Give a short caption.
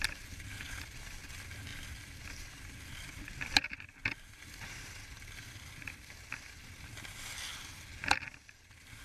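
Skis carving and scraping over groomed snow on a fast downhill run, with wind rumbling on the camera microphone and a few sharp clicks.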